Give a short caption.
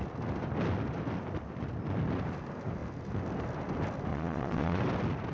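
Heavy wind buffeting on the microphone of a moving vehicle, with road and engine noise underneath.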